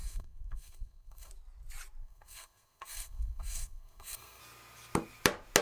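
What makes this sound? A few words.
wood carving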